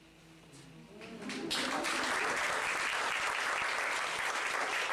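Audience applauding, starting about one and a half seconds in and quickly swelling into loud, steady clapping.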